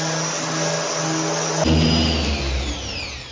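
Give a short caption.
Dual-action orbital polisher running steadily as it cuts compound into car paint.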